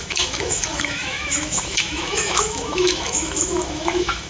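Dog eating scraps of grilled pork off the floor: quiet chewing with a few sharp clicks of its teeth, under faint voices.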